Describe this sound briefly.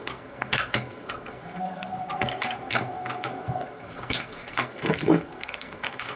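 Irregular light clicks and taps of hard plastic parts and a small screwdriver as a toy gun's plastic case is handled and screwed together.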